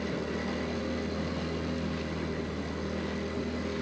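Inflatable dinghy's outboard motor running steadily under way, an even, unchanging engine drone.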